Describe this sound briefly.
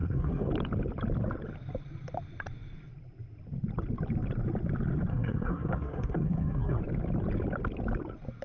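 Scuba diver's regulator breathing underwater.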